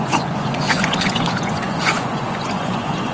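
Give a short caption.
Lake water sloshing and splashing around a dog wading and swimming.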